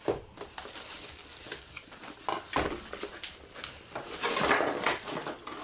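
Cardboard box flaps and plastic packaging rustling and crinkling as a palm sander is unpacked by hand, with sharp clicks of cardboard among them. The crinkling is loudest near the end as the bagged sander is pulled out of its box.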